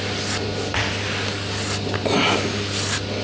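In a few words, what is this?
brush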